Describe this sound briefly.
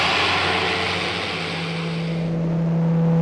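Twin turboprop aircraft engines running: a loud steady roar with strong propeller hiss.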